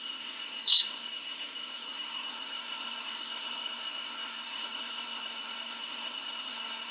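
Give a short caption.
Panasonic commercial microwave oven being loaded and started.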